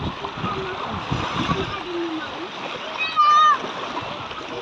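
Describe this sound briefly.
Shallow seawater splashing as people wade and throw water with their hands.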